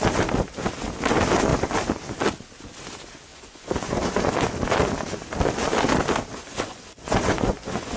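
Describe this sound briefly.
A cloth flag flapping in gusty wind.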